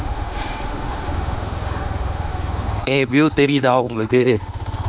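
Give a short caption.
Motorcycle riding along at a steady pace, its engine and the wind making a continuous low rumble.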